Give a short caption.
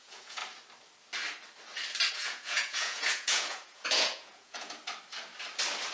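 Sandpaper strip rustling and scraping as it is wrapped by hand around the wooden drum of a homemade drum sander, with scattered knocks.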